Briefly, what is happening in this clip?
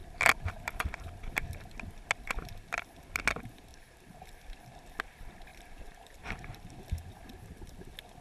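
Underwater sound picked up by a GoPro in its waterproof housing while snorkelling over a coral reef: a muffled low rumble of moving water.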